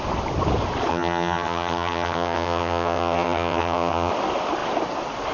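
Sea water washing against the shoreline rocks, a steady wash that swells in the middle and eases off again, with wind buffeting the microphone.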